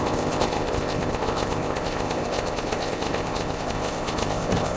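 Sewing machine running steadily, its needle stitching in a rapid, even run of ticks.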